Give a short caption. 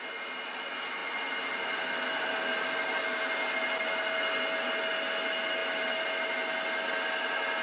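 End mill on a CNC mill cutting power slots into a cast-iron flathead Ford engine block: a steady spindle whine with the noise of the cut.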